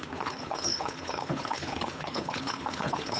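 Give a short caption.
Hooves of a pair of Hucul horses clip-clopping on a wet asphalt road as they pull a wooden wagon.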